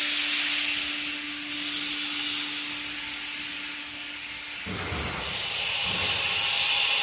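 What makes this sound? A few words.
scissor lift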